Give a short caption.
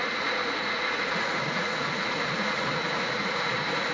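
Metal lathe running steadily, turning a steel bar under flood coolant, with a steady machine whine over a hiss of cutting noise.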